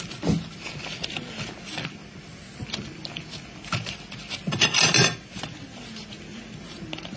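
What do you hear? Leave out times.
Banana-leaf wrapping of a steamed rice dumpling being peeled open by hand: soft intermittent crinkling and rustling of the leaves.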